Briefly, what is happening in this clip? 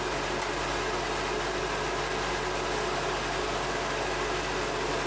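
Wall-mounted electric hand dryer blowing hot air steadily, with a bird skin held in its airflow to dry the feathers.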